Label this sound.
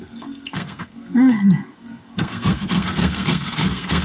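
box grater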